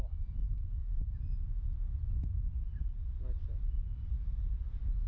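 Steady low wind rumble buffeting the microphone, with faint, indistinct voices in the background and a single brief click about two and a half seconds in.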